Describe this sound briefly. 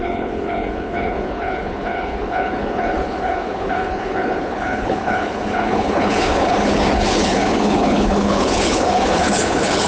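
Keihan electric train on the track at the station.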